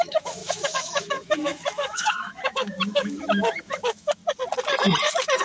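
Francolin (teetar) giving a rapid series of short clucking calls, with a brief rustle of leaves being handled on the cage near the end.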